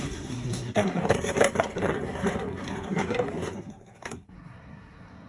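Plastic clattering and knocking as a wet/dry shop vacuum and its corrugated hose are handled, a run of sharp knocks from about a half to three and a half seconds in. After that it drops to a quieter steady background.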